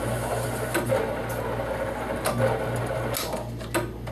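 A screen separation machine running with a steady low hum, with a few sharp clicks.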